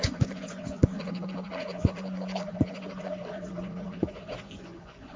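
Pen scratching on paper as notes are written, with a few scattered light taps and a steady low hum underneath.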